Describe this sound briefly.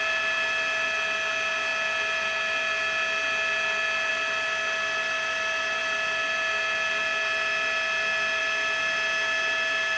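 Helicopter engine and transmission running steadily, a constant whine of several high tones over a hiss that does not change.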